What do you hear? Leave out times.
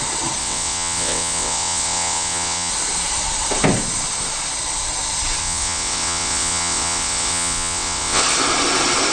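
Steady steam hiss from a 12-inch gauge 0-4-2 tank steam locomotive in steam.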